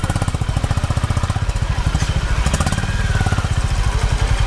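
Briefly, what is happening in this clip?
Honda H'ness CB350's single-cylinder engine running through a modified silencer, a steady, rapid exhaust thump with wind buffeting the microphone.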